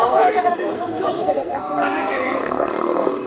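Background chatter of people talking at once in an open plaza, with no single clear voice. About halfway through, a steady drawn-out tone joins the voices and holds to the end.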